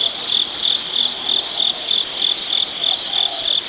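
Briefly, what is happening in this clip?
Insects chirping in a steady, high-pitched chorus with an even, fast pulse that never lets up.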